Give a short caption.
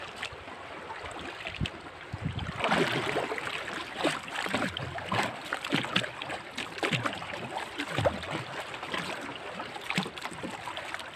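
Water splashing and slapping against the hull of a small wooden outrigger boat (bangka) under way on open sea, with wind buffeting the microphone.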